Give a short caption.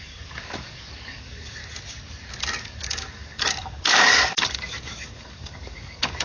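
Meat cleaver striking a raw pig's leg on a wooden chopping board: a few light knocks.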